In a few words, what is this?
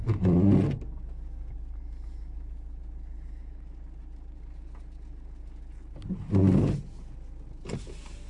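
wind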